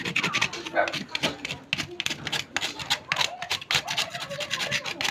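A small knife blade scraping the fibrous husk of a coconut in quick, repeated strokes, several a second, shaving off the loose fibres to smooth the surface.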